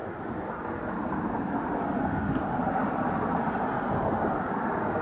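Steady rumble of a motor vehicle driving, growing a little louder over the first couple of seconds and then holding even.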